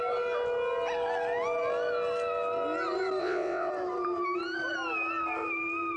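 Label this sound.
dog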